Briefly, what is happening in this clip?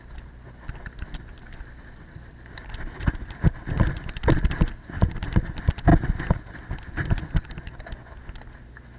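Cyclocross bike rolling over bumpy grass and fallen leaves, recorded from the handlebar.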